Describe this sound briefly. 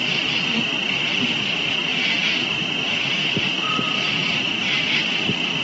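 A steady chorus of night insects, cricket-like trilling held at one high pitch.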